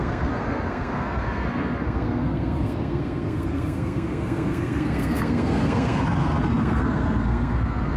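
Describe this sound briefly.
Road traffic noise: a steady rumble of motor vehicles that swells and eases a few times.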